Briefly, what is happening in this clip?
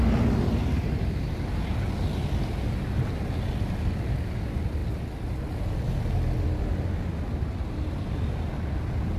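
Outdoor rumble of street traffic and wind on the microphone.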